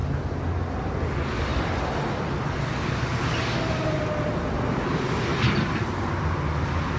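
Steady low hum of night street ambience with distant traffic, and one short sharp click a little past halfway.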